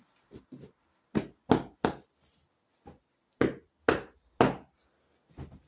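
Pillow being beaten out by hand: two runs of three loud whacks, each run about a second long, with softer pats and rustling between them.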